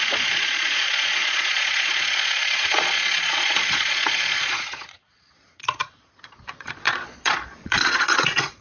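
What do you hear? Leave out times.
Plastic toy parts clicking and rattling.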